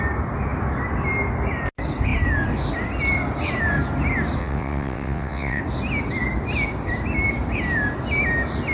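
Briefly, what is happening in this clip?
Night-time outdoor ambience: a steady low background noise with repeated runs of short, high, falling chirps from a small calling animal.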